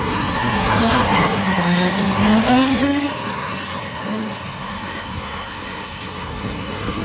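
Drift cars at full throttle in a tandem run, engines revving with pitch dipping and climbing, over the hiss of sliding, squealing tyres. Loudest between about a half and three seconds in, then easing off to a steadier engine note.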